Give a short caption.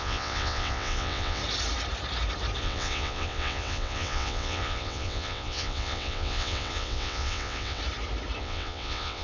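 GWR Large Prairie steam tank locomotive 4144 running past at a distance with its train of coaches, heard under a heavy low rumble of wind on the microphone.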